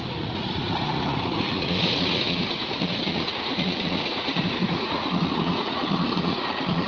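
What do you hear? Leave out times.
Diesel-hauled passenger trains passing close by, their wheels clattering in a steady rhythm over the rail joints.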